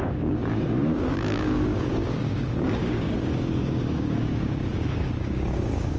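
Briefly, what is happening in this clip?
Dirt bike engine ridden hard, its pitch rising and falling again and again with throttle and gear changes through the lap.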